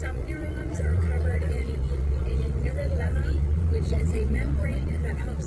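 City bus running, heard from inside the cabin: a steady low engine and road rumble that grows louder about half a second in, with a woman's voice over it.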